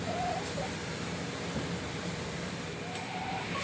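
A hen giving a few soft, short clucks, once near the start and again late on, over a steady low hum.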